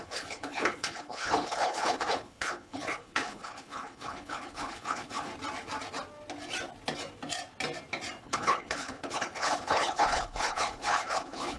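Metal spatula scraping and stirring a thick mawa and cocoa mixture in a steel kadhai, in quick repeated strokes. The mixture is being kept moving without pause so that the cocoa blends in without lumps.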